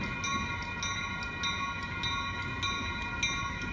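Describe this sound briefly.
Grade-crossing bells ringing with steady, evenly repeated strikes as a Coaster commuter train approaches.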